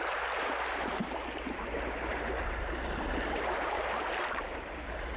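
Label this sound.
waves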